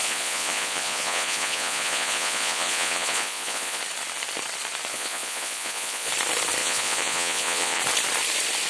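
Heavy rain falling steadily, a dense hiss of countless drops splashing on roofs, wet ground and a tiled porch.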